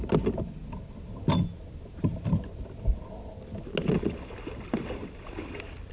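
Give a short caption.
Scattered knocks and clatters against the side of a fishing boat as a netted musky is handled alongside.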